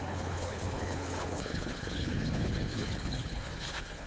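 Steady low engine hum from vehicles on a road bridge, with indistinct voices of a group in the background. The hum stops about one and a half seconds in, and a low rumble swells near the middle.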